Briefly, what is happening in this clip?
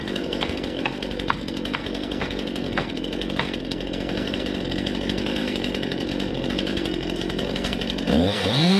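Chainsaw on an Alaskan chainsaw mill running at full throttle, ripping a lengthwise cut through an ash log.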